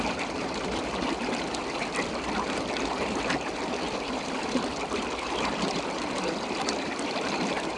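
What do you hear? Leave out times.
Steady trickling, bubbling water, even throughout, with a fine crackly texture.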